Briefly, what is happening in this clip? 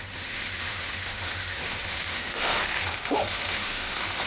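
Cats meowing while a plastic bag of dry cat food rustles and kibble is scattered onto a wooden bench.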